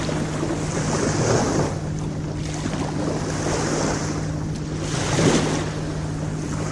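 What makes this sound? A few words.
ambient noise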